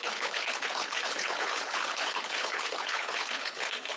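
Applause: a group of people clapping their hands in a dense, steady patter that starts suddenly and thins out at the end.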